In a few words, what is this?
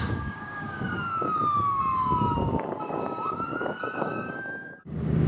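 siren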